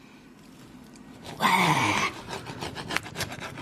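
A pizza cutter wheel rolling through a crisp, freshly baked naan pizza crust: scraping and crackling with irregular clicks as it cuts. About one and a half seconds in there is a short breathy groan.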